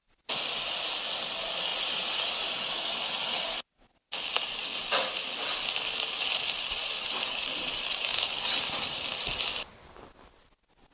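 Meat chops sizzling on a charcoal barbecue grill: a steady hiss with small crackles, broken by a short gap about four seconds in and cutting off near the end.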